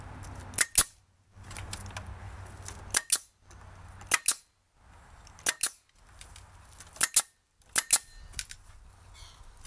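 Bostitch pneumatic nailer firing nails through pallet boards into a 2x4 frame: about six or seven sharp cracks spaced a second or so apart, most of them a quick double crack.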